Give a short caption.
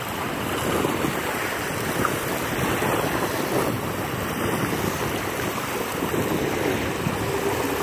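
Wind buffeting the phone's microphone over small waves lapping on a sandy shore: a steady noise throughout.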